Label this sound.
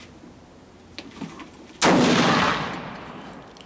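pistol gunshot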